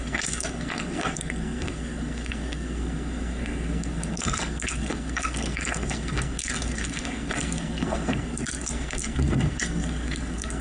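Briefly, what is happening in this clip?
Close-up crunching and chewing of Kyochon Honey Combo, a honey-glazed fried chicken: irregular crackles of the crisp coating, now in quick clusters, now sparser.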